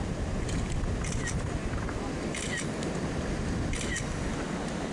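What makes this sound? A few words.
camera shutter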